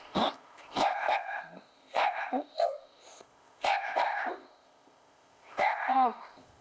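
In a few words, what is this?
dog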